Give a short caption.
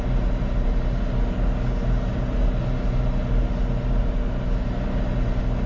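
John Deere 5100M tractor's diesel engine running steadily at a constant speed, a continuous low drone with no change in pitch.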